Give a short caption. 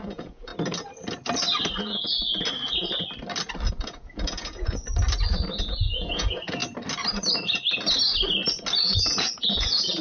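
Miniature toy hand pump being worked, with a run of irregular mechanical clicks and knocks.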